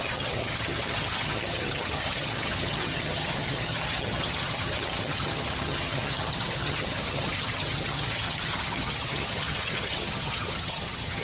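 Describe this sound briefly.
Steady splashing of a pool fountain's water jet falling onto the pool surface, an even rain-like patter.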